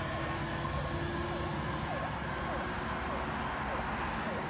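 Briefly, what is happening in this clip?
Fire truck sirens fading as the tiller ladder truck drives away.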